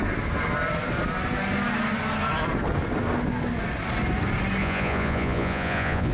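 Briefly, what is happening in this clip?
125cc six-speed shifter karts' two-stroke engines running around the circuit, their whine rising and falling as the karts accelerate and brake. Wind rumbles on the microphone.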